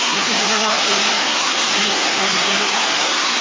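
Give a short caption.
Steady rushing of a small waterfall pouring into a rock pool, even and unbroken throughout.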